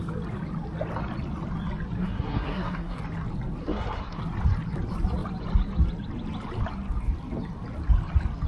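Small river waves lapping and trickling at a sandy bank, over a steady low rumble, with a few soft knocks about halfway through and again near the end.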